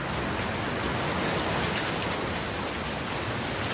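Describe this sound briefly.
Steady hiss of rain and wet road heard from inside a moving car.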